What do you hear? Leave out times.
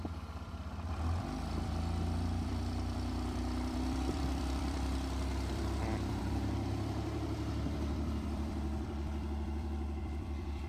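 Toyota Land Cruiser FZJ80's straight-six engine driving the truck through deep snow.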